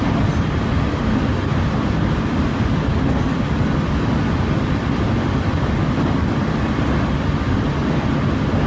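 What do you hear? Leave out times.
Interior running noise of a JR Kyushu 815 series electric multiple unit (KuMoHa 815-25) at speed on a downgrade: a steady, mostly low rumble of wheels on rail and the moving car, with no breaks or distinct knocks.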